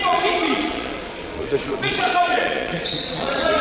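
A basketball bouncing on a hardwood court in a large, echoing sports hall, with voices in the background.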